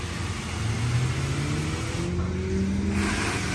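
Touchless automatic car wash spraying the car under its moving gantry arm in the sealant stage: a steady hiss of spray, with the wash machinery's motor humming and rising in pitch from about half a second in. The spray hiss drops away briefly near the middle and returns stronger.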